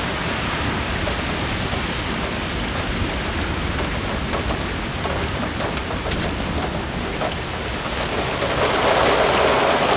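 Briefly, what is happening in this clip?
Heavy thunderstorm rain pelting a flooded sidewalk and lawn, drops splashing into standing water hard enough to raise bubbles.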